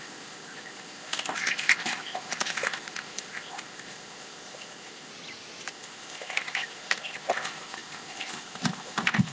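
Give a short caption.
Quail giving soft clucking calls at intervals, with short clicks between.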